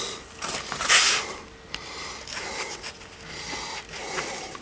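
Fabric zip-around tool kit case being opened and handled: a brief louder swish of cloth about half a second in, then faint rustling and small handling sounds.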